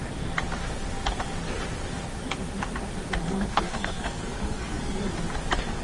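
Computer keyboard keys clicking as a word is typed: about a dozen separate keystrokes at an uneven pace, over a steady low background hum.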